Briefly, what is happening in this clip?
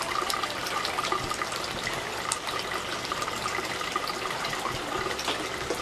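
Water trickling steadily, with many small drips and splashes.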